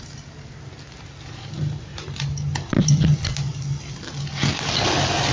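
A few sharp knocks and clicks of the camera being handled and set down, the loudest about two and a half seconds in, then a steady hiss from about four seconds in.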